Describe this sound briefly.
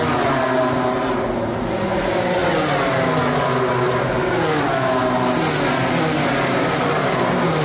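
A pack of MotoGP race bikes' 1000 cc four-stroke engines at high revs, several overlapping, their pitch falling again and again in quick steps as they downshift under hard braking.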